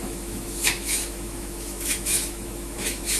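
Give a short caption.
Kitchen knife slicing a green bell pepper on a plastic cutting board.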